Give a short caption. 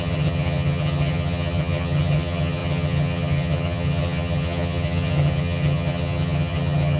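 Heavy diesel truck engine idling steadily, loud and unchanging, with a strong low hum.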